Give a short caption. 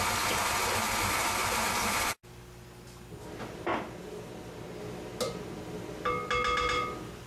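KitchenAid Artisan stand mixer running steadily, its motor humming while the beater mixes cookie dough.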